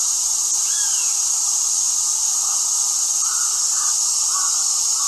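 Steady high-pitched insect drone outdoors, with a few faint short bird chirps over it, one about half a second in and several more in the second half.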